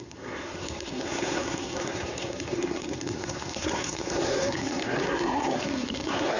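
Small birch-bark and twig tinder fire just catching: crackling, growing louder, along with dry bark and twigs rustling as more is laid on the flame.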